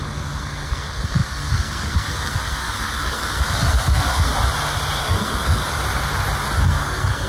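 OO gauge model locomotive and coaches running along the garden track: a steady rolling rattle with a faint motor hum, louder as the train passes close about three and a half seconds in. A few low thumps are heard.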